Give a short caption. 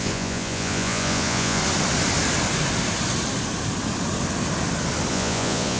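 Ocean surf breaking and washing up a sandy beach, a continuous rush of water with two louder wave crashes.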